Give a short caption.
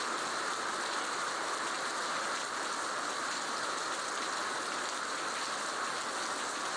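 Heavy rain falling steadily onto wet stone paving slabs and garden plants.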